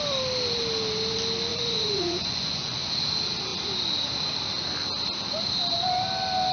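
Wolf howling off-screen: a long howl that slides down in pitch and breaks off about two seconds in, and a new howl starting near the end. A steady high insect drone runs underneath.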